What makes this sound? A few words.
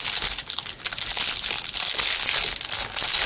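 plastic packaging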